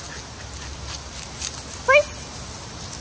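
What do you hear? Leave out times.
Husky–Samoyed mix dog whining.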